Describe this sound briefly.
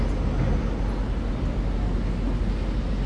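City street traffic: a steady low rumble of vehicles.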